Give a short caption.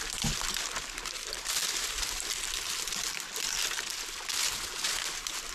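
Irregular crunching and crackling footsteps on dry fallen leaves and loose stones, with a few sharper cracks.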